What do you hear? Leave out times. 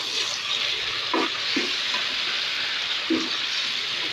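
A wooden spatula stirring potato chunks in thick masala gravy in a pot, knocking and scraping against the pot at irregular intervals over a steady sizzle of the cooking masala.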